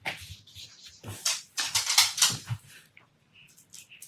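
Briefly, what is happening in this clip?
Watercolour brush work.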